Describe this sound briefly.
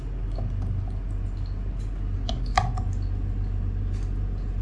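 Oiled hands working a soft, sticky sweet dough in a bowl and on a floured wooden board: handling noise with scattered light clicks and a few sharper taps, over a steady low hum.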